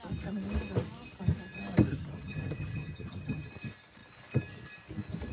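Scattered, irregular knocks and thumps, the loudest about one and a half seconds in, with faint voices in the background.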